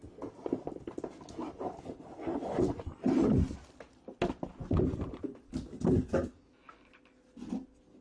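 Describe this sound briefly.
Cardboard shipping case being cut open and a card box handled.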